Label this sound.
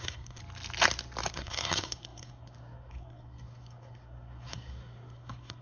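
card pack wrapper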